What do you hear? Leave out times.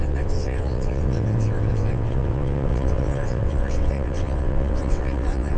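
Car pulling away from a stop and accelerating, heard from inside the cabin.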